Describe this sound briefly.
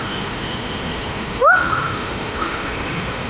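Steady high-pitched drone of insects in swamp vegetation.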